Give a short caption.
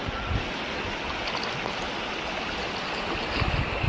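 Fast mountain river rushing over boulders.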